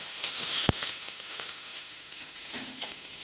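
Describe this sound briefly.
Parshe fish frying in hot mustard oil in a metal kadai: a steady sizzle, with a steel spatula scraping and lifting the fried fish.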